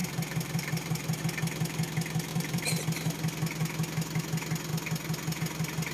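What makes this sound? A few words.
car engine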